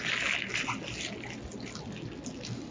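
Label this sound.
bubble wrap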